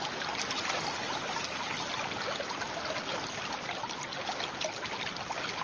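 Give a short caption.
Stream of water flowing steadily: an even, unbroken trickling rush.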